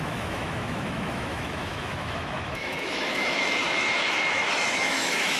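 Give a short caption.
Jet airliner engines at high power, a loud low rumble.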